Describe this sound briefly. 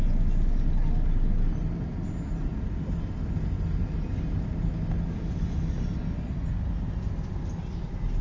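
Coach bus engine and road noise heard from inside the passenger cabin.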